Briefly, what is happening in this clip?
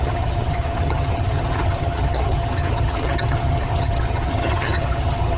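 A few light, scattered metallic clicks and ticks of hand tools working on the engine mount bolts, over a steady low hum and a faint high whine.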